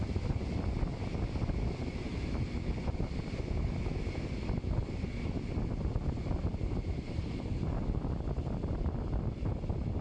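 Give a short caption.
Passenger train running along the track, heard from a window of the carriage: a steady rolling rumble mixed with wind rushing over the microphone.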